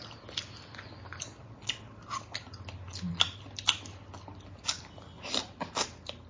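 Close-up eating sounds of sauce-coated chicken feet being bitten and chewed: irregular wet smacks and small crunches scattered throughout. A low, steady hum runs underneath and stops near the end.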